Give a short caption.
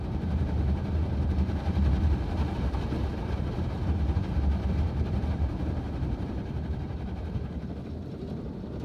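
Automatic car wash working over the car, heard from inside the cabin: a steady rumble and wash of water spray and rotating brushes on the body and glass.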